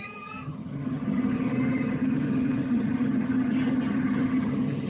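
Air fryer beeping briefly as it is set, then its fan starting about a second in and running with a steady hum.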